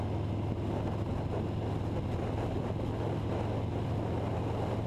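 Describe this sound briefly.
Car driving along a snow-covered road.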